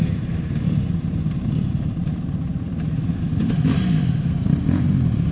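Dirt-bike engines idling, with a brief rev about four seconds in and another about five seconds in.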